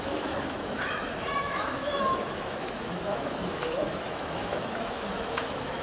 Stadtbad Tiergarten, swimming pool on a winter wednesday
Air temperature outside: -3°C, air temperature inside 29°C, water temperature 27°C.
It makes you wanna move...